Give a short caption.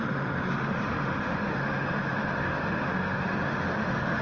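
Verti-Quake deep-tine decompaction machine running steadily as it works across turf, with the drive's engine giving a fast, even pulsing.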